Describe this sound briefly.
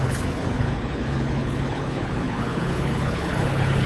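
Steady low rumble of street traffic, with engine hum rising and easing slightly but no distinct passing event.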